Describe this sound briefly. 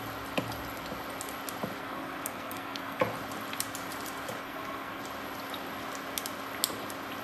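Egg-and-beef martabak in spring-roll wrappers shallow-frying in oil in a nonstick pan: a steady sizzle with scattered crackles and pops as hot oil is spooned over the top.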